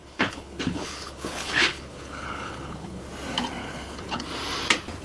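Hand-work on a brass gas-line fitting and its hose in a plywood cabinet: scattered light clicks, knocks and a brief scrape of tool and metal, over a steady low hum.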